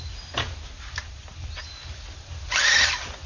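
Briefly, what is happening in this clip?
A power drill-driver runs in several short bursts, each one spinning up with a rising whine. A steady low rumble lies underneath.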